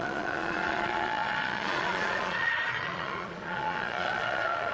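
Two track-day cars, a red Mazda RX-8 with its two-rotor rotary engine among them, running hard through a bend, with the engine notes changing pitch and the tyres squealing.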